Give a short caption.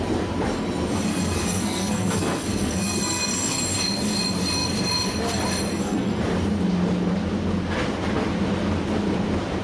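Inside a TTC Scarborough RT car (Bombardier ICTS Mark I, driven by linear induction motors) running on its track: steady rolling rumble with a low hum.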